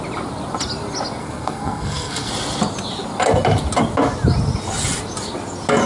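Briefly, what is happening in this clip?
A few separate knocks and clatters of work on a conservatory edge, including a metal stepladder being set down and climbed.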